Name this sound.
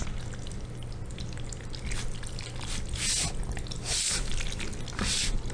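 noodles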